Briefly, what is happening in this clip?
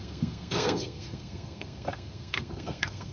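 A handful of sharp metal clicks and clinks of wrenches and loose bolts being handled.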